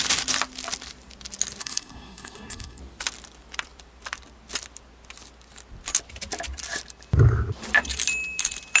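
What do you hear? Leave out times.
Wood blocks, a glass beaker and a plastic jug of stabilizing resin handled on a wooden bench: scattered clicks, knocks and rustles.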